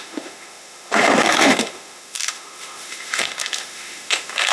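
Handling noise as a Kärcher K2's coiled high-pressure hose is pulled out of its cardboard box: a short scraping rustle about a second in, then scattered clicks and taps.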